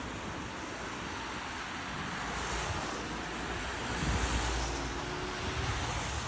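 Road traffic with a vehicle passing close by, its tyre and engine noise swelling to a peak about three and a half to four and a half seconds in, over wind buffeting the microphone.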